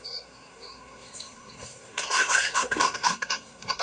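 Baby laughing: a quick run of high-pitched giggles that starts about halfway through.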